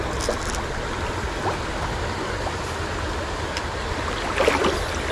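Shallow river running over stones in a steady rush. A few light clicks about half a second in and a short cluster near the end come from fishing tackle being handled.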